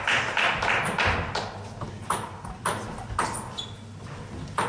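Table tennis ball bouncing between points: a few sharp pings roughly half a second apart, with one more near the end, after some softer noisy bursts in the first second or so.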